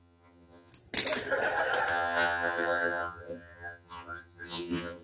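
A person's voice, indistinct, with a loud breathy burst starting about a second in and lasting about two seconds.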